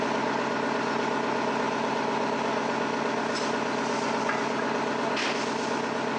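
Heavy truck engine idling steadily, a constant low running hum close by.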